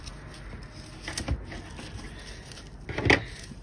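Soft rustling and handling of ribbon and jute twine as the twine is tied around a ribbon bow, with faint scattered ticks. A sharper click a little after three seconds in, as a plastic clip is taken off and set down on the table.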